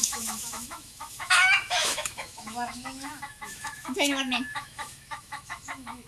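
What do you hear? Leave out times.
Chickens clucking on and off.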